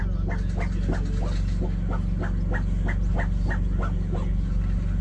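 Dog making short, repeated whining grunts, about three a second, over a steady low hum.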